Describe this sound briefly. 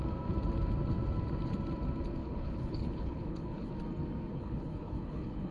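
Steady rumble of wind and road noise from a vehicle moving along a paved path, with a steady whine that drifts slowly up and down in pitch.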